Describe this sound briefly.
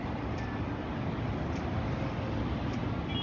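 Steady rumble of road traffic, engines and tyres from the busy road below.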